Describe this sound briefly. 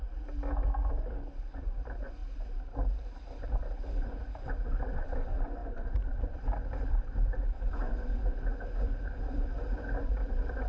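Wind buffeting a boat-mounted action camera's microphone, a continuous heavy rumble over the rush and splash of water along an RS800 skiff's hull as it sails fast under spinnaker.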